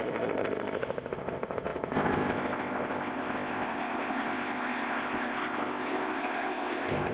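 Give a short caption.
Radio-controlled scale model helicopter running steadily, its rotor and motor making a loud hum.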